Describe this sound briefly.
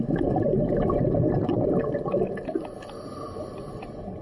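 Scuba diver breathing through a regulator underwater.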